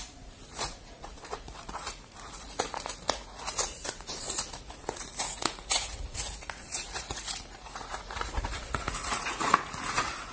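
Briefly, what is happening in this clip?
A paper and card photo mailer being torn open by hand: many short, irregular rips and crinkles of paper.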